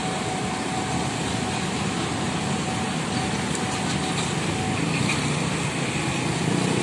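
Dense motorcycle and scooter traffic, a steady mix of many small engines running close by. The engine noise grows louder near the end as a larger vehicle passes close.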